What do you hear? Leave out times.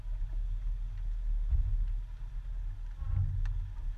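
Jeep driving slowly up a rocky dirt trail, heard as a steady low rumble through a camera mounted on its hood, with scattered clicks and knocks.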